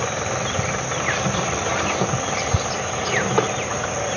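Steady high-pitched drone of crickets or similar insects, with scattered faint short chirps and a couple of soft knocks.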